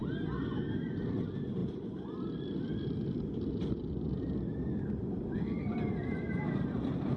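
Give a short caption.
Pax steel family roller coaster train running along its track with a steady low rumble.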